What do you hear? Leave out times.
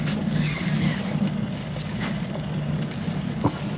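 Spinning fishing reel being cranked in irregular spurts, a scraping, zipper-like whir.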